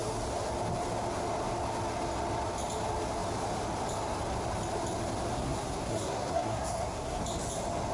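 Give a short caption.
ED4MK electric multiple unit running at speed, heard from inside the carriage.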